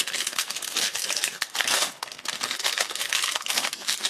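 Thin plastic wrapper crinkling as it is peeled by hand off a toy surprise egg, a dense run of small crackles.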